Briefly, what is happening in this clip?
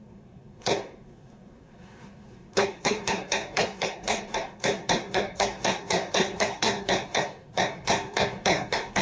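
Kitchen knife chopping on a wooden cutting board, cutting onion and potato: a few single cuts.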